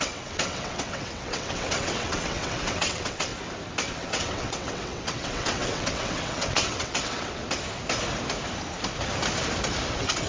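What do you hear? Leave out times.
Freight train of covered hopper wagons rolling past, wheels clicking and clacking over the rail joints in an irregular stream of sharp knocks over a steady rumble.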